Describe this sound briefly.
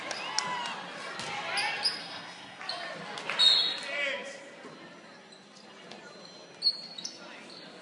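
Basketball game on a hardwood gym floor: a ball dribbled and bouncing in repeated sharp thuds, under players' and spectators' calls, echoing in the hall.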